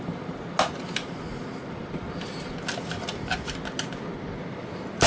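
Small metal clicks and ticks as a screwdriver tip and fingers work at spade connectors held on by their locking retainers, then one loud sharp clack near the end.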